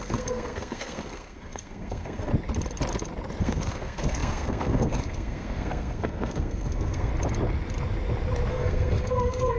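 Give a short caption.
Mountain bike rolling fast down a dirt trail: tyres on dirt and dry leaves, with the bike rattling and knocking over bumps and a heavy rumble of wind on the microphone. A faint whine comes and goes through it.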